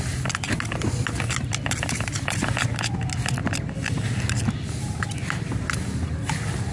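A metal knife blade beating and stirring a raw egg mixture in a small steel bowl: many irregular clicks and taps of blade on bowl, over a steady low hum.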